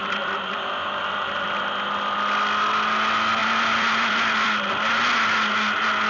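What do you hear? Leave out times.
Lancia Delta rally car's engine heard from inside the cockpit, running hard at high revs under load, its pitch dipping briefly several times.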